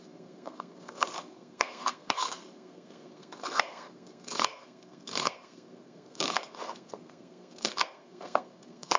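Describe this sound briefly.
Chef's knife chopping a halved, scored onion into dice on a plastic cutting board.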